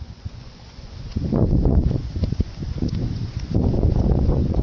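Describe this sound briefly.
Wind buffeting the microphone.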